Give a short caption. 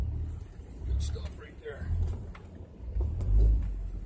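Inside the cab of a 4x4 crawling over a rocky off-road trail.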